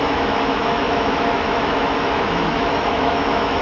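Cooling fans of a Lenovo System x3650 M2 rack server running: a steady rushing noise with a faint, even hum.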